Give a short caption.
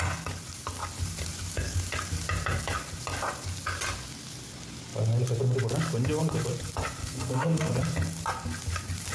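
Chopped onions sizzling in hot oil in a frying pan while a metal spoon stirs them, scraping and clicking against the pan over and over.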